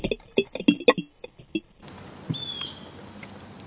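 Muffled knocks and clicks picked up by an underwater camera near a boat hull. About halfway through, the sound changes to open-air water and wind noise, with one knock and a single short, falling bird chirp.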